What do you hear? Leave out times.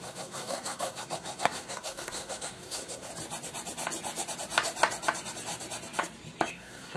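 Light violet oil pastel scrubbed back and forth over drawing paper in quick, even strokes, a dry scratchy rubbing as the colour is laid on over earlier pastel layers.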